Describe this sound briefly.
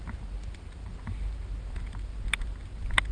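Scattered light taps and scuffs of a person clambering over sandstone rock, close to the camera, over a low wind rumble on the microphone.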